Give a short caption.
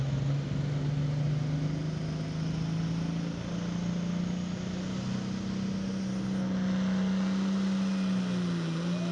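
Hot farm pulling tractor's turbocharged diesel engine running hard under load.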